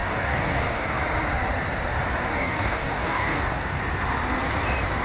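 Several air-resistance rowing machine flywheels whirring together as the rowers keep pulling, a steady mechanical whoosh with no clear stroke-by-stroke pause.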